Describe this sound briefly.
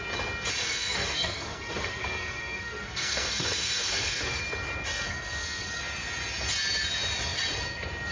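Freight train of covered hopper cars rolling past close by.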